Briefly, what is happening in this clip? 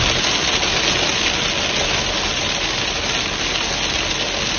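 Heavy rain falling on a car, heard from inside the cabin as a steady hiss over a low rumble.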